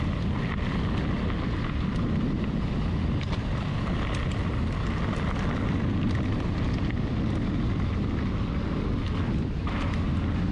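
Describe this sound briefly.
Wind rumble on an action camera's microphone and mountain bike tyres rolling over a gravel dirt track, loud and steady, with a few short clicks and knocks from the bike and the stones.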